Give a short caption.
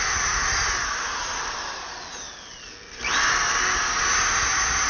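Power drill boring pocket holes through a pocket-hole jig with a stepped bit.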